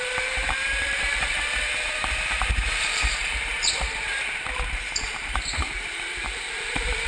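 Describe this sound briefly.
Go-kart motor whining, its pitch rising again and again as the kart accelerates out of each corner, over a steady low rumble from the kart running on the track.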